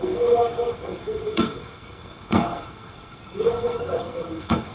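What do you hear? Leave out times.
Computer mouse clicking: about seven sharp, single clicks at irregular intervals, over a faint, muffled murmur.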